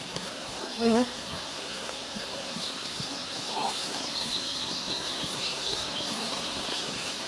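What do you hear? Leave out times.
Crane chicks peeping faintly.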